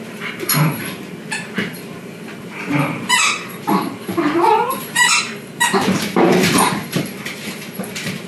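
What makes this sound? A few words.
dog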